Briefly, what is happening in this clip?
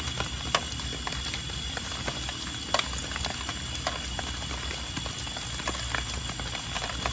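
A steady, high-pitched chorus of night insects.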